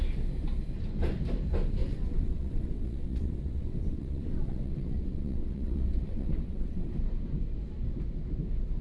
Train compartment, Compartment message broadcasting
East District, Hsinchu City, Taiwan, 6 September 2016